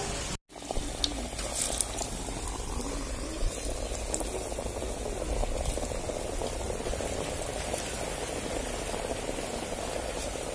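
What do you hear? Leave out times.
Hot oil bubbling and sizzling steadily as beetroot and roasted-gram snack pieces deep-fry in a pan.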